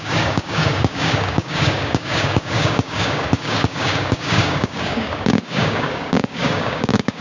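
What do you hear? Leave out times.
Daytime aerial fireworks.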